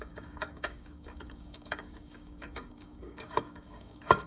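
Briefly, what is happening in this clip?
Irregular clicks and taps of a small screwdriver and hand working the hard plastic parts of a pet treat popper toy while it is reassembled.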